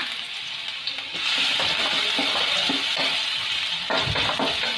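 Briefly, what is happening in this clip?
Chopped garlic sizzling in hot coconut oil in an aluminium kadai, stirred with a wooden spatula that scrapes and taps against the pan.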